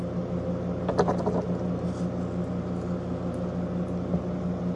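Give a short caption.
Steady electric hum of reef-aquarium pump equipment, a low drone holding a few fixed tones, slowly getting louder.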